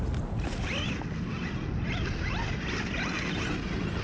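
FTX Carnage 2.0 RC monster truck's electric motor whining, its pitch rising and falling several times as it is throttled on and off, over a low rumble.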